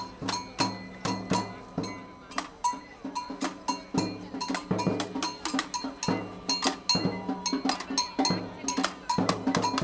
The Demonstration for Ahmed H. by Migszol (see other sounds next to this one) is forming, a samba group starts to play, shouts like 'Freedom for Ahmed'.